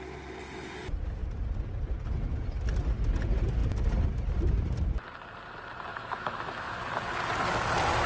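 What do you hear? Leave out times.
A Lada Niva 4x4 driving on a gravel mountain road: the engine running with tyres on loose gravel, in several shots that change abruptly, louder as the vehicle comes close and passes.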